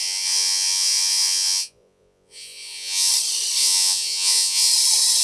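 Brushless sensorless motor of a 1/28 XRX DPA RC car, driven by a Furitek Momentum ESC, spinning up on throttle: a high-pitched whir of the motor and drivetrain in two runs, about two seconds and then about three seconds, with a short pause between, the second building up over about half a second.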